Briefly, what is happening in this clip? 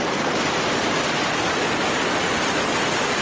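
Whitewater rapids rushing steadily, a dense, loud hiss of churning river water.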